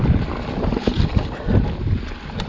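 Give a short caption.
Wind buffeting the microphone while a Trek Fuel EX 8 mountain bike is ridden along a dirt trail, with tyre noise and short clattering knocks over bumps.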